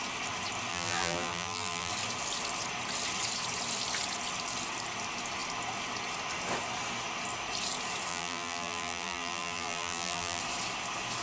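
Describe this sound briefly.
Handheld shower sprayer running steadily, water splashing onto a wet golden retriever and the bathtub, with a few faint knocks.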